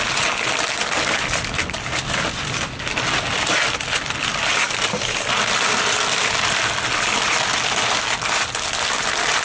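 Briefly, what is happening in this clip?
Sheet of paper crinkling and rustling as it is folded and rolled tightly around a whole stuffed fish by hand, with brief pauses between handlings.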